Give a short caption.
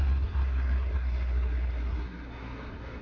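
Triumph Tiger 1200 Explorer's three-cylinder engine accelerating, its note rising in pitch under a heavy low rumble.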